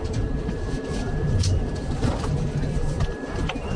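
Train noise: a steady low rumble with scattered clanks and knocks and a faint steady hum.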